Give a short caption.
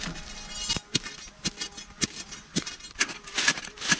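Narrow spade blade digging into soil around a Chinese yam tuber.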